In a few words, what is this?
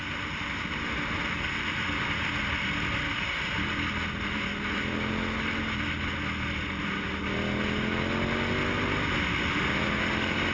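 motorcycle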